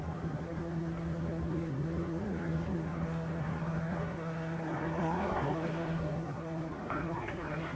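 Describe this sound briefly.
Boeing 787's GE jet engines running at taxi idle as the airliner rolls slowly along the runway.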